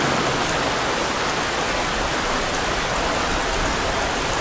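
Steady rush of a shallow creek running down over rock ledges.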